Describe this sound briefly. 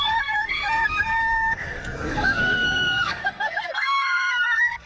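Women riders on a Slingshot reverse-bungee ride screaming as it flings them into the air, long high-pitched screams one after another, one of them a drawn-out "oh my god". Wind rumbles on the microphone underneath.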